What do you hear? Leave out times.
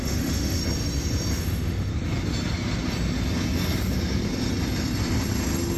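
Freight train's covered hopper cars rolling past on steel rails: a steady heavy rumble of wheels and trucks.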